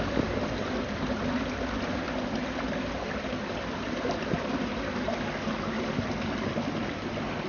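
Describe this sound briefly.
Water from an artificial rock waterfall spilling into a shallow pool: a steady trickling splash, with a few brief clicks.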